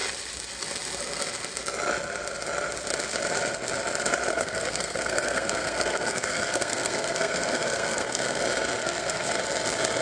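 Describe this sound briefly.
1/8-inch E6010 stick electrode arc welding an uphill open root pass on small steel pipe.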